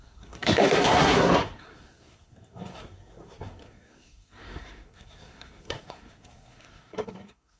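A stack of plastic PVC stepping-stone tiles clattering and sliding apart on concrete for about a second, after their binding strap is cut. Scattered sharp clicks and knocks follow as the tiles and their plastic inserts are handled and snipped with shears.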